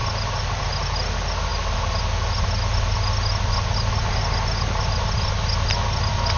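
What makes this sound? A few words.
aircraft engine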